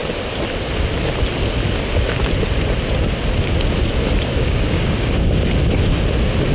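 Low rumble of wind and movement on the microphone of a camera carried along a gravel trail, growing a little louder, with a few faint ticks.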